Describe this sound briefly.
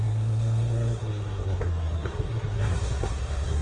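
Tiger II tank's engine running as the tank drives, a loud deep drone whose pitch rises and falls a little.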